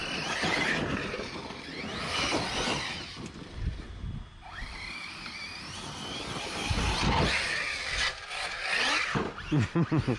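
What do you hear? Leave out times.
Brushless electric RC trucks running on 4S batteries, their motors whining in pitch that rises and falls repeatedly as they speed up and let off.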